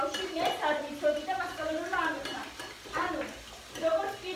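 A woman talking over a few sharp knife taps on a wooden cutting board as raw potatoes are sliced.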